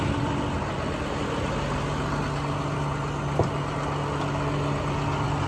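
International bucket truck's diesel engine idling steadily, with a single sharp click a little over three seconds in.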